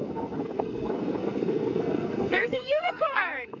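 Wind buffeting the microphone, then about two and a half seconds in a high-pitched voice calls out for about a second, its pitch sweeping up and down.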